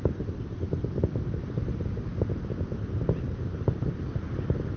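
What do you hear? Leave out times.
Space Shuttle ascending under its solid rocket boosters and main engines, heard from far away: a low, steady rumble with scattered sharp crackles.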